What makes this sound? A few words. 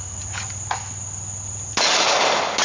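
pistol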